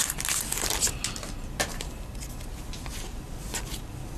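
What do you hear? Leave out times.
Stiff cardboard baseball trading cards being handled and slid against one another by hand.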